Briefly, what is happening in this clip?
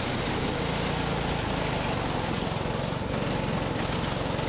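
Go-kart's small engine running continuously, its pitch slowly rising and falling with speed.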